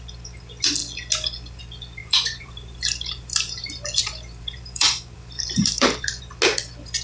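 Cooked blue crab shell being picked apart by hand: about ten irregular sharp cracks and wet clicks of sauce-coated shell and meat.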